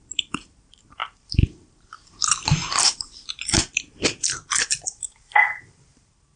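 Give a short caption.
Close-miked human chewing: a person eating with wet mouth clicks and smacks, broken by a few longer breathy stretches.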